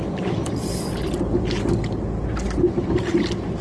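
A small fishing boat at sea: a steady low drone of running and water noise, with scattered light clicks and knocks. The loudest knock comes nearly three seconds in.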